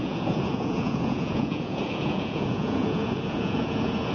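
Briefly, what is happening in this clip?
Mixed freight train cars (tank cars, covered hoppers, boxcars) rolling past close by: a steady rumble of steel wheels on the rails.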